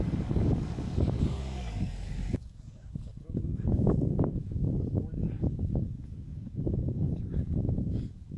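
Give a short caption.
Quad bike engine running at a low, steady idle.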